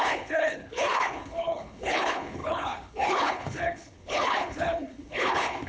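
A class of karate students shouting together in unison, about once a second, each shout on a drilled punch or kick.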